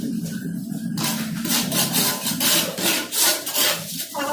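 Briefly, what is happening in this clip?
Rough scraping and rubbing strokes, repeated irregularly, from floor-tiling work with hand tools on mortar and tile.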